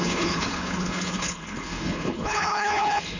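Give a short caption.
Road traffic heard from a moving bicycle: steady road noise with vehicle engines humming.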